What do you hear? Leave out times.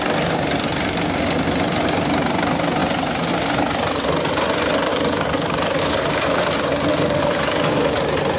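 Tractor-powered chaff cutter running under the tractor's steady engine, chopping tree branches and leafy green wood as they are fed into its mouth.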